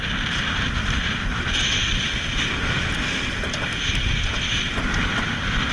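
Wind buffeting the microphone and water rushing along a racing catamaran's hull at speed: a steady low rumble under a hiss, with a few faint clicks.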